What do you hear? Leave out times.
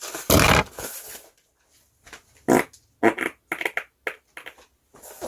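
Paper padded mailer being handled and emptied: irregular crinkling, crackling and scraping in short spells.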